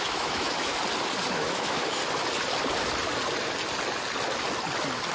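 Water of a mountain waterfall stream rushing over rocks, a loud, steady rush.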